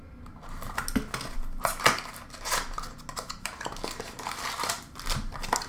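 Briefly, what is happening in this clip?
Hockey card packs being torn open, their wrappers crinkling and rustling in irregular bursts as the cards are pulled out.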